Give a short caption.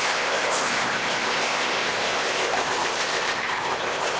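Freight train of flatcars loaded with boxy containers rolling past, the steady loud noise of steel wheels running on the rails.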